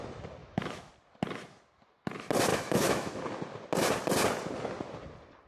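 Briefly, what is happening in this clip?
A 500-gram, 20-shot firework cake (JL2048S Indian Chief) firing shot after shot.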